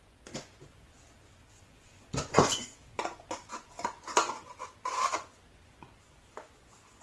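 Thin wooden panels of a flat-pack tray holder knocking and scraping against each other as they are handled and slotted together by hand: a light knock, then a busy run of clatters from about two and a half to five and a half seconds in, and one last small tick.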